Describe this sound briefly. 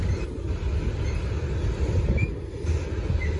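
BNSF freight train rolling past, its wheels and cars making a steady, heavy rumble on the rails.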